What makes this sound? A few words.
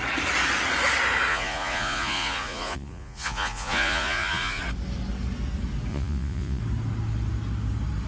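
vacuum cleaner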